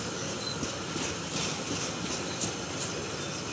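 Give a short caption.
Freight train of flat wagons rolling past on the rails: a steady rumble of wheels with clickety-clack and scattered high metallic clicks and squeals.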